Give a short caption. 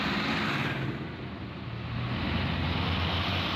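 A column of big farm tractors driving past one after another, their diesel engines running under load along with tyre noise on a wet road.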